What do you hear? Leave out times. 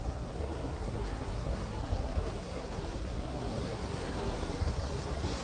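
Surf washing up on a sandy beach, mixed with wind buffeting the microphone in a heavy, uneven rumble.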